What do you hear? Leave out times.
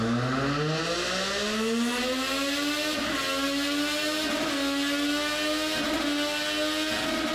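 Triumph Street Triple's three-cylinder engine on a dynamometer run.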